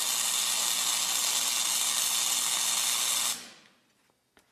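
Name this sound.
welder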